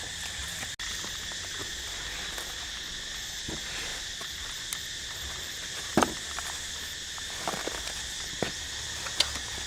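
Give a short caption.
Insects keep up a steady high-pitched drone throughout.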